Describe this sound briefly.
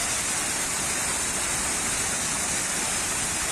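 Waterfall rushing.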